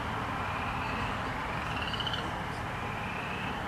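A night animal's short, rising pulsed trill, heard once about two seconds in, over a steady background hiss.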